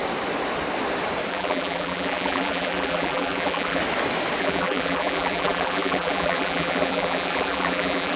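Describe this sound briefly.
Shallow river running over stones: a steady rush of water.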